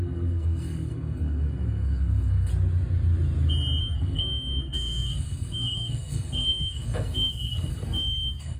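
Door-closing warning beeper of a Solaris Urbino 18 electric bus: about seven short high beeps, evenly spaced, starting about four seconds in, signalling that the doors are about to close. Underneath is the steady low rumble of the bus interior.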